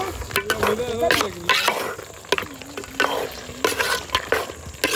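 A cooking spoon stirring food in a pot, knocking and scraping against the pot's side about once or twice a second, with the food sizzling.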